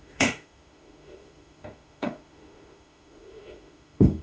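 Sharp light clicks of oiled raw potato slices being set down in a glass baking dish. The three clearest come about two seconds apart, with a couple of fainter taps between them.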